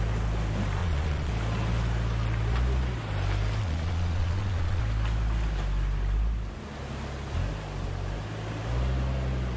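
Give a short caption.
Toyota Land Cruiser HZJ73 pushing through a shallow creek, its tyres churning up water that splashes and rushes steadily along the side of the truck.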